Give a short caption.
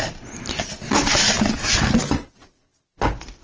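Cardboard box and packaging being handled: rustling and scraping as a boxed action camera is lifted out of a shipping carton, with a few light knocks.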